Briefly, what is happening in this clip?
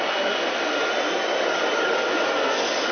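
Whine of the electric motors and hydraulic pump of a radio-controlled model wheel loader and dump truck working.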